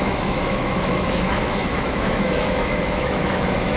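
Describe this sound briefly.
Cabin noise inside a Cercanías commuter electric train on the move: a steady rumble of wheels and running gear on the track, with a faint whine that slowly drops in pitch as the train slows on its approach to a station.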